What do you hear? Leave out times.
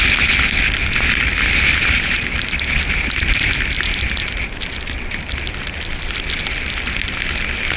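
Snowboard sliding through fresh powder.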